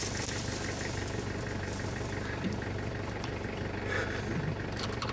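A vehicle's engine running steadily at idle, heard from inside the cabin, with a few faint clicks.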